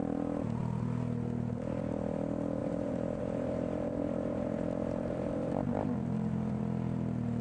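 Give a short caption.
Motorcycle engine running steadily while riding, heard from on the bike.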